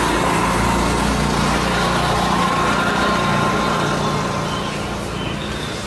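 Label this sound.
vehicle engine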